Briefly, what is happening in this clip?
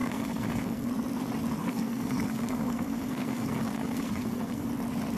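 Kitchen stovetop noise while a pot of noodle broth boils hard on an electric hob.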